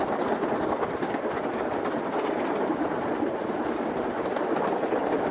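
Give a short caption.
Carriage of the Isle of Man Railway's 3 ft narrow-gauge steam train running along the line, heard from on board: a steady rumble and rattle of wheels on rails.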